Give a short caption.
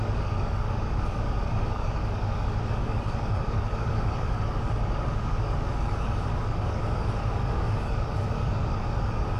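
Peterbilt truck's diesel engine and drivetrain heard from inside the cab while driving, a steady low running sound with cab and road noise.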